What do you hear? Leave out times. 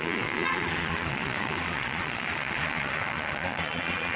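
Road traffic running past.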